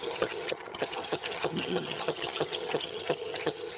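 Applause from the audience and panel: many hands clapping in a dense, irregular patter.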